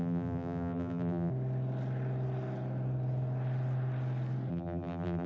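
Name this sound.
airplane engine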